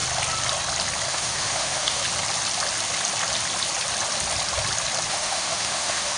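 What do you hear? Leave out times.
Steady rush of flowing water.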